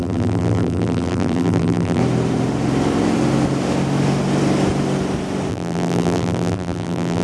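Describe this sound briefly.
Tow boat's engine pulling a barefoot water-skier: it comes in after a brief silent gap, rises in pitch as the boat gets up to speed.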